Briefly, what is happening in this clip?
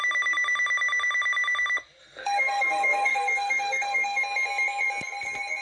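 NOAA weather alert radios sounding their alarms.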